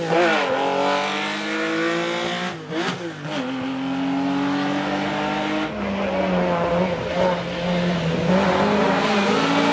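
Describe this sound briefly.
Historic rally cars, a Porsche 911's flat-six among them, revving hard through tight hairpins, one after another. The engine note climbs and drops again and again with gear changes and lifts off the throttle for the bends.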